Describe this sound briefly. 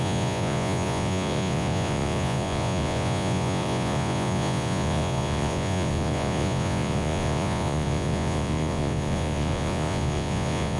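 ATR 72-500 turboprop's Pratt & Whitney PW127 engine running at ground idle with the aircraft parked, a steady loud rushing noise with a thin high whine held on one pitch. With the visible left propeller stopped, this is the right engine kept running in hotel mode, propeller braked, to power the aircraft during boarding.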